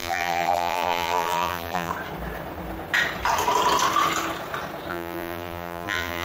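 Liquid poured from a steel saucepan through a steel tea strainer into a glass, trickling and splashing faintly. There are two light metal clinks, about two and a half and five and a half seconds in.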